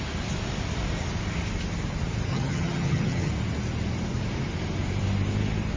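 Steady low rumble of road traffic, with a vehicle engine growing louder around the middle and easing off again.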